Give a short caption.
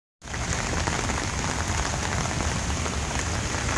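Steady patter and hiss of rain on wet pavement and puddles, with small splashes of a toddler's hands patting the puddle water.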